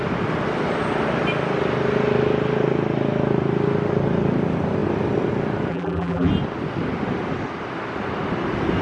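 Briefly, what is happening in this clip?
Steady roar of a twin-engine jet airliner on final approach, gear down, mixed with the noise of road traffic.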